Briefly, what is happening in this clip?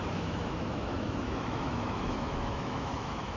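Highway traffic passing.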